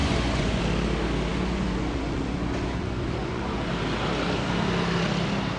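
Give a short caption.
Road traffic on a busy street going past close by, a continuous wash of vehicle noise that swells and eases.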